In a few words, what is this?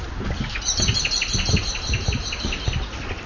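footsteps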